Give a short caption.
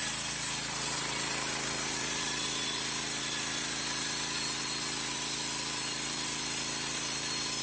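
Rima RS31G Timber Thunder portable band sawmill running steadily as it cuts through a timber: a steady machine drone under the hiss of the blade in the wood.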